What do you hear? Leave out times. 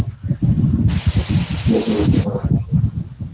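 Low, muffled, indistinct voice sounds and soft thumps from a video being played back, with a faint hiss that cuts in and out several times.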